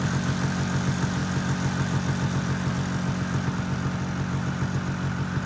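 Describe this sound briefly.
Small snowmobile engine running steadily.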